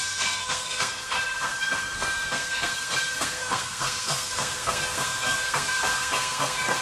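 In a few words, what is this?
steam locomotive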